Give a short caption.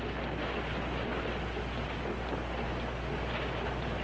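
Rustling and crashing of brush and undergrowth in irregular louder surges, over a hiss that slowly grows louder: something large pushing through the trees. A steady low hum runs underneath.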